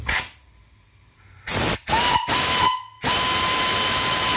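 Brass steam whistle on a fire-tube boiler, blown by a pull rope. After a couple of short rushes of steam hiss it sounds a shorter blast, then a longer held blast, each on one steady tone with loud steam hiss.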